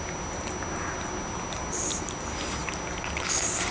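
A dog licking another dog's face: faint, wet tongue smacks, a few about two seconds in and again near the end.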